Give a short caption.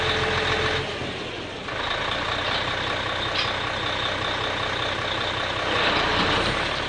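Heavy machinery running steadily.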